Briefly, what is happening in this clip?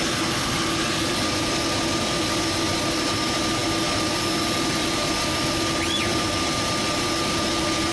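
DHC-3 Otter floatplane's engine and propeller running steadily while water taxiing, heard from inside the cockpit.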